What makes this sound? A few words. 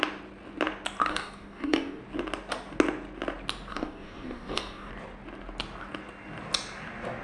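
chewing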